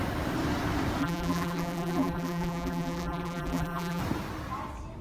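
Airport apron bus driving, its engine and road noise heard from inside the passenger cabin. About four and a half seconds in it cuts off to a quieter hall with people talking.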